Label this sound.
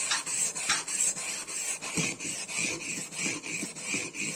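knife sharpening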